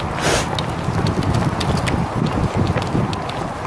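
Footsteps of someone walking, soft low thumps with scattered light clicks, and a brief rustle about half a second in.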